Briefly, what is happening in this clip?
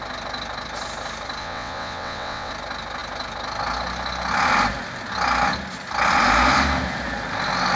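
Powerstar 2628 tipper truck's diesel engine idling steadily.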